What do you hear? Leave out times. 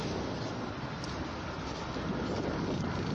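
Steady rushing noise of wind buffeting the microphone aboard a motor boat under way, with the boat's engine running underneath and choppy water around the hull.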